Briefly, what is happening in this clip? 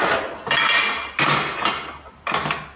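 Stainless steel workpiece and metal parts clanking against a steel welding table as they are picked up and set down: about five sharp metallic clacks with brief ringing.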